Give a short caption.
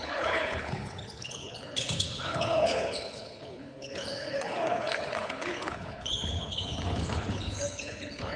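Live basketball game sounds in a gym: the ball bouncing on the hardwood court and sneakers squeaking in short, high-pitched chirps, under indistinct shouts and chatter from players and spectators.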